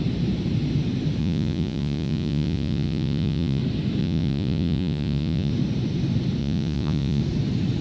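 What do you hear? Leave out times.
Jet airliner cabin noise on the descent: the steady rumble of the engines and the airflow past the fuselage, heard from inside the cabin, heaviest in the low range and unchanging throughout.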